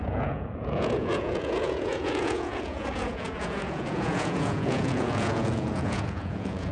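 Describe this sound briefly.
Loud jet noise from a Lockheed Martin F-35A's single F135 engine at high power as the jet passes and pulls up into a steep climb.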